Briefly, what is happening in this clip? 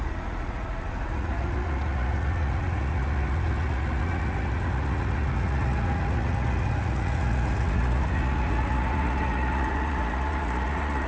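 The Mitsubishi MG300 road grader's diesel engine runs steadily with a deep hum and a faint high whine.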